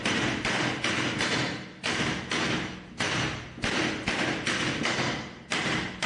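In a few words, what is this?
tile tamping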